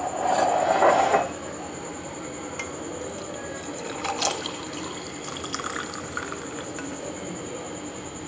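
Mint tea poured from a saucepan through a plastic tea strainer into a glass mug: a louder splashing pour about half a second in, then a faint trickle, with a single light tap near the middle.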